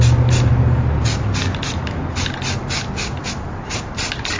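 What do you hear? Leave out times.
Rust-Oleum filler primer aerosol can being shaken and sprayed onto an alloy wheel in short bursts.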